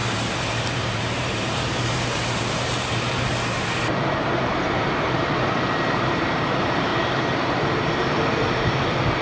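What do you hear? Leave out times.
Airbus A321 jet engines at taxi power heard from a distance: steady engine noise with a constant low drone.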